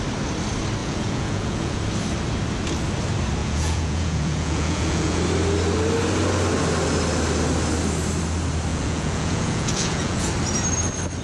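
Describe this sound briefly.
City street traffic at a busy intersection: a steady mix of engines and tyre noise.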